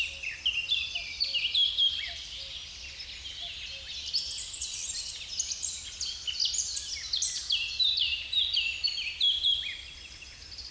Chindrieux, France - Rossignol et pouillot véloce.
Au coeur de la forêt de Chautagne le matin, rossignol, pouillot véloce, faisan..... enregistreur DAT DAP1 Tascam, extrait d'un CDR gravé en 2003.
Auvergne-Rhône-Alpes, France métropolitaine, France, 24 May 2003, 08:00